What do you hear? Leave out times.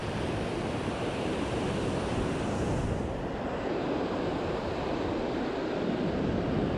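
Surf breaking on a sand beach and washing up the shore, swelling and easing with each set of waves, with wind buffeting the microphone.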